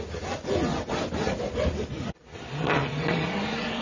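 Rubbing and scraping handling noise of a hand and a handheld camera moving against a large sheet of paper. It breaks off suddenly about two and a half seconds in, then comes a sharp click and a low hum.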